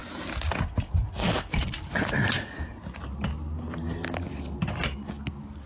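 Handling noises as a polytunnel is closed up: clicks, knocks and rustling of its plastic and mesh, with a short squeak about two seconds in. A low steady hum runs underneath in the second half.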